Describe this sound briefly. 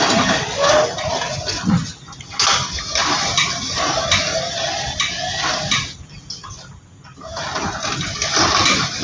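Hand-cranked bead roller turning, with a thin sheet-metal band running through its rollers. It comes in three runs broken by short pauses, with a couple of sharp clanks.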